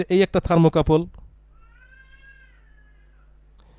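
A man's voice speaks briefly in the first second. About two seconds in comes a faint, high, drawn-out call that bends gently in pitch and lasts about a second.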